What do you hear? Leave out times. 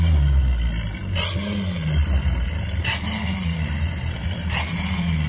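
Bank of seven outboard motors on a boat's stern running with a deep rumble.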